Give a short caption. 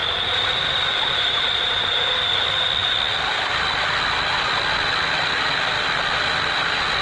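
Electric RC buggy's motor and gears whining, heard from a camera mounted on the car, over the rumble of its tyres on the floor.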